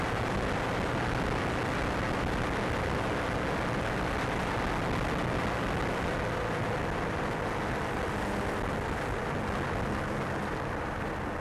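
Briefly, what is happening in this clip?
Steady, very loud wind rush over a vehicle engine running at a constant cruising speed on a dirt road.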